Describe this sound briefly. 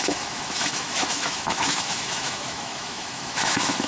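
Handling noise as a laser engraver head is lifted out of foam packaging and turned over in the hands.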